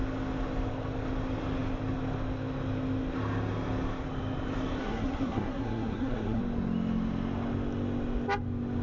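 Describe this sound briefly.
Kawasaki Versys-X 250's parallel-twin engine running at a steady cruise.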